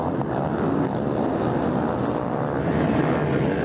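Motocross bikes racing, their engines revving and running together in a steady mix of engine noise.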